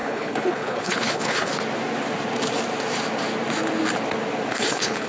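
Sheets of paper rustling and crackling in short bursts as they are handled and lifted close to the microphone, over a faint steady hum.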